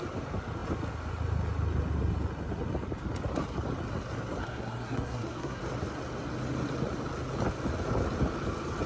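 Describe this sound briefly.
Motorcycle running along a road, heard from the rider's seat with wind buffeting the microphone.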